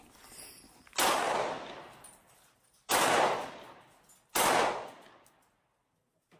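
Three handgun shots, about two seconds and then a second and a half apart, each sharp crack ringing out for about a second.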